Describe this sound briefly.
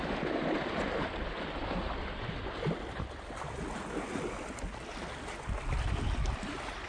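Wind rushing over the microphone: a steady noise with low, buffeting gusts.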